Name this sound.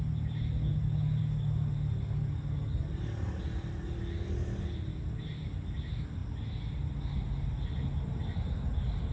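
thunder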